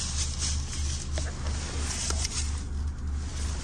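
Steady low rumble of a car's engine and road noise heard inside the cabin, with a few faint ticks.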